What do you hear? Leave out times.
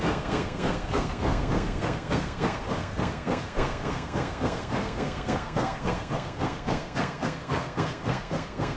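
Reading & Northern 425, a 4-6-2 Pacific steam locomotive, working steam with a fast, even beat of exhaust chuffs over a steady rumble and hiss.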